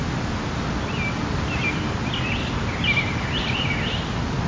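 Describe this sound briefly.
Outdoor ambience: a steady low background noise with small songbirds chirping.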